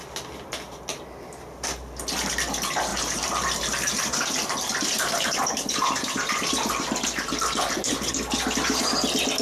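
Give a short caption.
Water poured from a plastic jug into the steel water tray of a CNC plasma cutting table, splashing into the half inch of water already in the bottom. A few light knocks first.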